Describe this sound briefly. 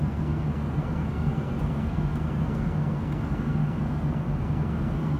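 Jet airliner in flight heard from inside the cabin beside a turbofan engine: a steady low hum under a constant rush of air.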